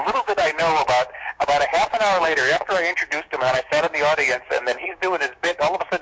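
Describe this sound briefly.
Speech only: men talking in a radio interview.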